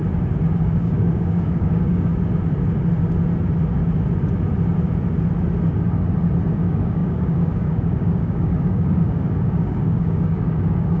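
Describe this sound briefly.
Steady in-flight cabin noise of an Airbus A350-1000: an even rush of airflow with a constant low hum from its Rolls-Royce Trent XWB engines.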